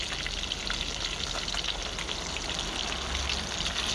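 Fish frying in a pan on a portable gas stove: a steady sizzle dotted with small crackles and pops.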